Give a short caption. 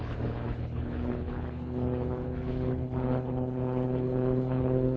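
Piston-engined aerobatic biplanes flying overhead, the drone of their engines and propellers sliding down and up in pitch as they pass, climb and dive.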